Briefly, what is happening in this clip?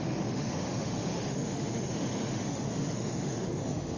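Motorcycle engines running steadily at cruising speed on the move, with wind rushing over the microphone.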